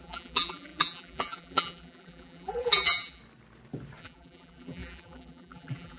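Ground egusi paste being tipped from a bowl into a pan of tomato stew: four sharp taps as the bowl is knocked and scraped out, a louder scrape about two and a half seconds in, then softer sounds of a wooden spatula working the paste into the simmering stew.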